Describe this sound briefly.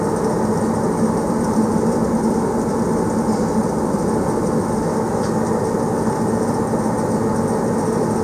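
Passenger train running at a steady speed, heard from inside a carriage: an even rolling noise with a steady low hum and no sudden changes.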